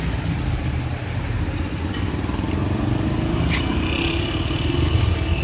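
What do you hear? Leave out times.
Street traffic with motorcycles running past.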